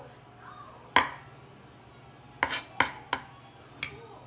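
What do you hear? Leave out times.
Kitchen knife and fork cutting cooked chicken: irregular clicks and short scrapes of metal against the cutting surface, over a steady low hum.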